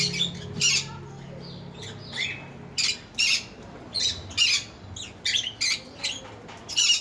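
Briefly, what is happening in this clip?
Rainbow lorikeets giving short, high-pitched squawking calls in quick, irregular succession.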